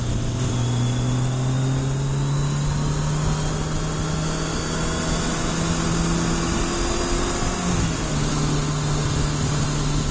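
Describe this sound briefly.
Kawasaki Concours ZG1000's inline-four engine under way.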